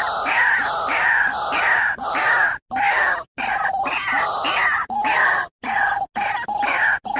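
White-breasted waterhen calls played as a bird lure: repeated harsh notes, about two to three a second, each falling in pitch. The calling is broken by several short, sudden gaps.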